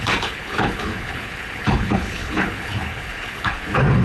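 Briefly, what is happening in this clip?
A few faint, separate clicks and knocks over a low background hiss.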